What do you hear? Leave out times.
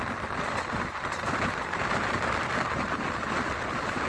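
Passenger train running steadily on the rails: a continuous loud rolling noise of wheels on track, with a stream of small knocks and gentle rises and falls in level.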